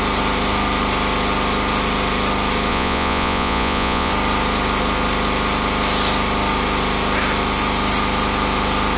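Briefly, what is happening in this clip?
Electric sheep-shearing handpiece running with a steady, even hum as it clips wool off a sheep.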